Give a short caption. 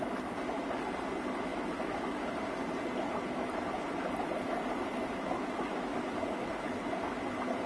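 Aquarium filter running: a steady rush of moving, bubbling water with a faint constant hum and whine from its pump motor.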